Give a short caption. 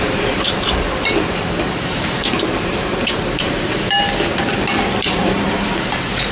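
A person chewing and eating beef pho noodles, with scattered short mouth clicks. There are occasional light taps of wooden chopsticks against a glass bowl, spaced irregularly.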